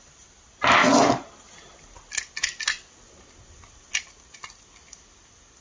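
Small steel tools clicking and scraping against a heavy steel padlock as its core is worked out. One sharp metallic click with a brief scrape comes about a second in, followed by a few light ticks.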